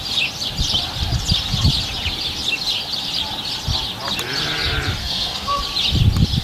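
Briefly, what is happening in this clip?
Animal calls.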